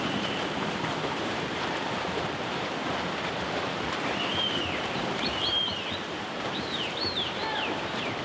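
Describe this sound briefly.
Steady splashing and churning of water from several swimmers swimming butterfly, with short high chirps now and then.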